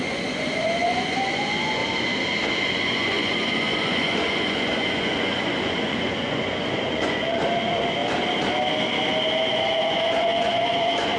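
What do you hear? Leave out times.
JR West 227 series electric train pulling out of the platform. Its motor whine rises in pitch as it accelerates, the running noise grows as the cars go by, and the wheels clack sharply over rail joints a few times before the sound slowly dies away.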